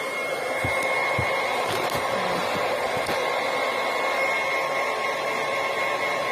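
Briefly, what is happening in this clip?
Handheld hair dryer running steadily on long hair, a steady rush of air with a thin motor whine. It is a small personal-use dryer rather than a salon model, and the user finds it weak.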